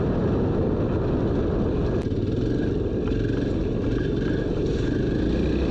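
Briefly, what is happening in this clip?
Motorcycle engine running steadily while riding.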